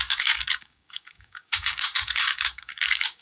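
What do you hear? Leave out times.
A brand-new Moyu Weipo 2x2 speed cube being turned quickly by hand on its first turns out of the box: fast runs of plastic clicking and clacking from the layers, in several bursts with short pauses between them.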